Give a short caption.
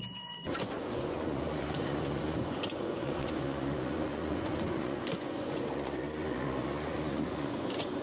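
An SUV driving over rough off-road ground: the engine working under load while the body and suspension knock and thump, with short high beeps coming on and off.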